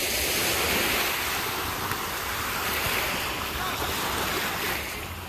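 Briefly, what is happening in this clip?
Small waves breaking and washing up on a sandy shore, swelling and easing, with wind rumbling on the microphone.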